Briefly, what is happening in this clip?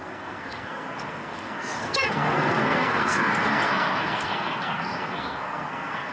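A vehicle passing by.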